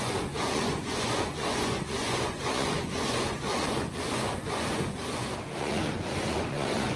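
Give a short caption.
Multi-blade marble gang saw cutting a stone block under cooling water.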